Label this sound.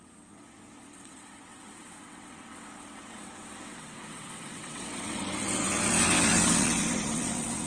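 motorcycle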